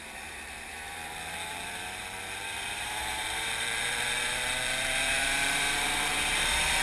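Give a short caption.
Go-kart engine at speed.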